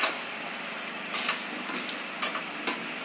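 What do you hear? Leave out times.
Irregular metallic clicks, clinks and knocks of a hand tool and roller chain being worked onto the sprockets of a reaper header's chain drive, over a steady background hiss.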